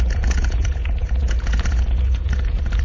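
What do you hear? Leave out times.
Bicycle tyres rolling over a gravel trail: a dense run of irregular small crunches and ticks over a steady low rumble.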